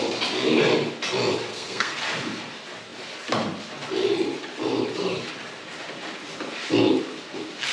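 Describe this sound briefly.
Weaned piglets grunting in many short, broken calls as they are carried into a pen and let loose on a slatted floor, with a few sharp knocks.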